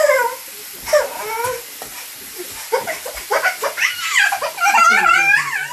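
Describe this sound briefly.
Repeated high-pitched, wavering cries: about five drawn-out calls whose pitch rises and falls.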